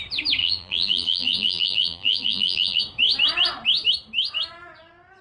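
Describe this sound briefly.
Kecial kuning white-eye singing.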